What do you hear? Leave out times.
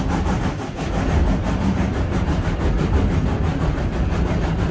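1927 SACM 040T steam tank locomotive and its train running along the line, heard from the open carriage right behind it: a loud, steady rumble of the locomotive and of wheels on the rails, with a low hum underneath.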